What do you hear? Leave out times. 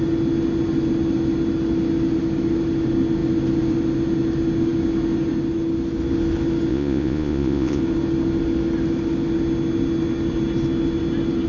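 Steady airliner cabin noise inside a Boeing 787-8: an even rush with a constant mid-pitched hum.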